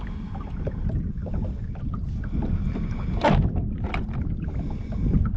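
Wind buffeting the microphone and water lapping against the hull of a Sea-Doo FishPro personal watercraft, with one sharp hit about three seconds in.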